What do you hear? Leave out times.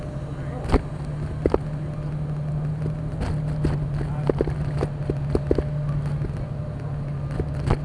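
City street ambience with traffic: a steady low hum throughout, broken by scattered sharp clicks and knocks, a few of them loud.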